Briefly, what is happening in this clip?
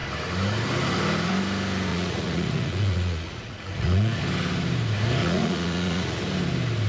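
2015 Chevrolet Silverado 2500HD's 6.6-litre Duramax V8 turbodiesel heard at the exhaust tip, revved in quick blips two or three at a time, each rising and falling back, with the engine dropping to idle between the clusters.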